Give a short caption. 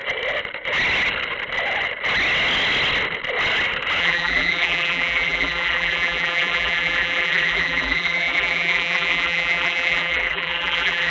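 A vehicle's engine and drivetrain running at road speed, heard loud and distorted from inside the cab, with a whine that rises and falls in pitch as the vehicle speeds up and slows.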